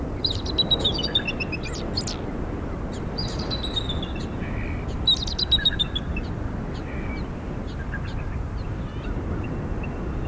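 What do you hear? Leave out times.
Bald eagle calling.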